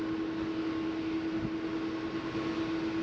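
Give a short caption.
Jet engines of a Boeing 767-300 freighter at takeoff power during the takeoff roll: a loud, steady jet noise with a constant hum running through it.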